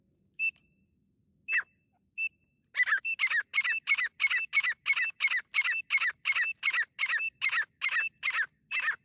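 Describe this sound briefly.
Caged grey francolin (teetar) calling: a few short notes.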